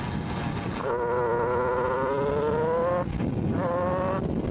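Shifter kart's two-stroke engine under power, heard from on board. The engine note climbs steadily for about two seconds, breaks off about three seconds in, and comes back briefly near the end, over a steady rushing noise.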